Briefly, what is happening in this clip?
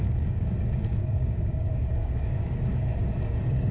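Wind buffeting the microphone of a handlebar-mounted action camera on a moving road bike: a loud, steady low rumble with the faint whir of the bike's tyres under it.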